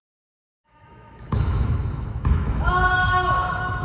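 A basketball bouncing on a gym floor in a large echoing hall, with voices breaking into long, drawn-out shouts in the second half.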